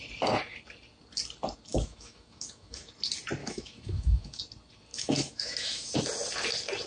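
Cajun boiled peanuts being shelled by hand and chewed: scattered soft cracks, clicks and squishes of wet shells splitting. A longer hiss runs from about five seconds in to near the end.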